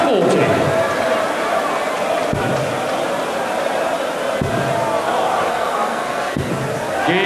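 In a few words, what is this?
dart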